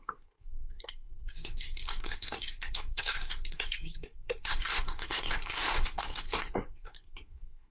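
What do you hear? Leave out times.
A trading-card pack wrapper being torn open and crinkled, after a few light clicks of cards being handled.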